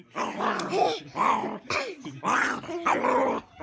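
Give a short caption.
Dog growling and barking in a string of short bursts, some with a wavering pitch.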